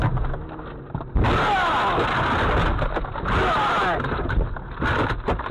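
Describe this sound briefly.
A car crash heard from inside the car as it goes off the road and tips onto its side: shouting.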